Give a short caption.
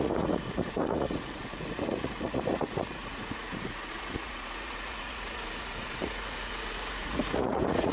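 Mercedes-Benz heavy truck's diesel engine, converted to run on CNG and diesel dual fuel, idling steadily.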